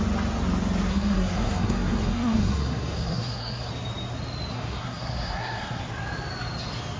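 A low steady hum fades out about two and a half seconds in. After that come faint bird chirps: short, high whistles repeating several times.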